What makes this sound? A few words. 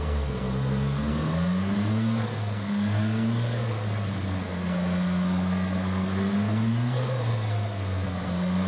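car engine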